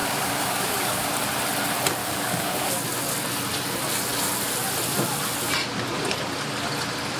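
Water spraying hard from a spray-nozzle faucet onto squid in a wire basket and the cutting board, a steady hiss that cuts off about five and a half seconds in. A couple of light knocks come from handling.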